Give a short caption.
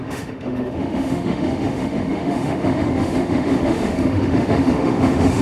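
Railway train running along the track, its wheels clicking rhythmically over the rail joints.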